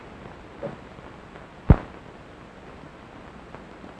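Steady hiss of an old film soundtrack with no other sound on it, broken by one sharp pop about two seconds in.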